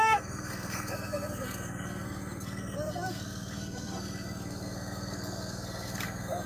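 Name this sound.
engine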